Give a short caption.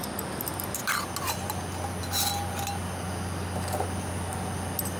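Steady low hum of a vehicle on the move, heard from inside, with small clinks and rattles coming and going over it.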